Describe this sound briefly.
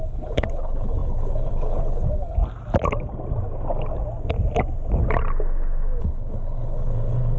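Boat engine running steadily, with irregular knocks and splashing of water against the hull.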